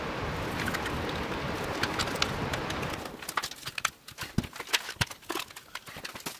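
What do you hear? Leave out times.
Scattered clicks, taps and scrapes of hands working with tools and parts on a workbench while glue is spread on a steel steering-wheel spoke ring and a wooden hoop.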